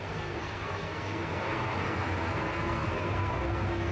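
Water sloshing in a glass aquarium as a hand swirls it to mix in medicine, growing a little louder in the second half, over a steady low hum.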